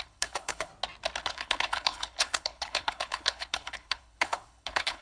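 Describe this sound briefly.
Continuous random typing on a computer keyboard.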